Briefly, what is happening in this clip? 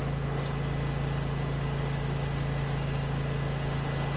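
Pressure washer's gas engine running steadily, with the even hiss of the high-pressure water spray.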